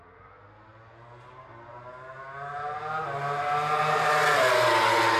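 A racing motorcycle's engine at high revs, climbing in pitch and growing louder as it approaches, then sweeping past with a drop in pitch about four seconds in.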